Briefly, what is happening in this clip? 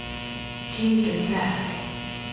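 Steady electrical mains hum with a buzz of many even overtones.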